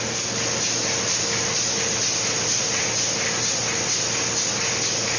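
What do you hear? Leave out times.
Envelope-making machine running: a steady, fast mechanical rhythm of its moving parts over a loud continuous hiss and a constant hum.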